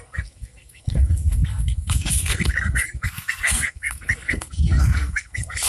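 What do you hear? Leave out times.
A flock of domestic ducks giving short, repeated calls.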